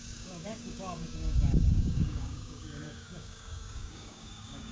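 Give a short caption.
Electric motor and propeller of a small radio-controlled Pitts S-1S biplane whining as it flies.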